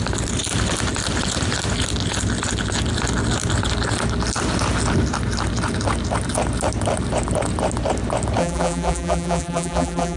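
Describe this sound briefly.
Holland Lop rabbit chewing a cabbage leaf.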